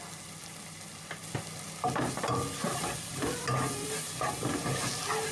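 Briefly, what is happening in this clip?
Wooden spatula stirring and scraping fried onions, tomato and spice powders in a nonstick wok, over a steady sizzle of frying, with a few sharp knocks of the spatula against the pan.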